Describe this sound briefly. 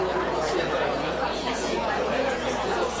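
Indistinct chatter of many people talking at once in a meeting room, no single voice standing out.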